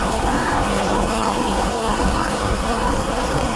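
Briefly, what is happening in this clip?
Diesel locomotive engine running steadily: a steady hum of several even tones.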